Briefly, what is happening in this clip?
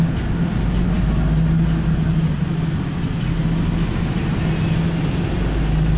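Heavy truck's diesel engine running steadily, heard from inside the cab as the truck rolls slowly.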